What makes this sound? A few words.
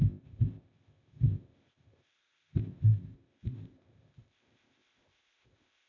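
stylus tapping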